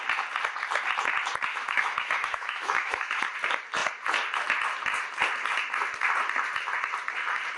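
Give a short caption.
Theatre audience applauding at the close of a live stage performance.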